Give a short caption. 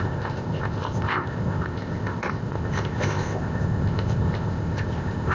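A dog working a plastic treat-puzzle toy with its nose, with irregular plastic clicks and knocks as the covers shift and crunching as it eats the treats.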